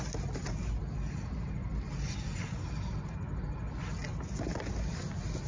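Paper pages of a hardcover picture book being handled and turned, a few brief rustles about half a second in and again near the end, over a steady low outdoor rumble.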